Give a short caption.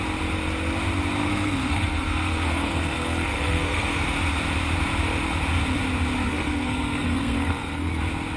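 Dual-sport motorcycle engine running while riding a dirt trail.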